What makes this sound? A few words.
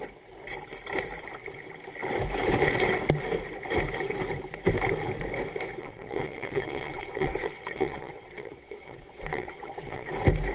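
water splashing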